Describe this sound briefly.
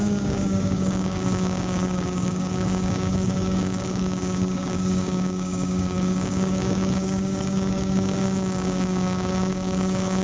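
Twin 1000KV brushless electric motors spinning 10x6 propellers on a foam-board RC plane, heard from the camera on board.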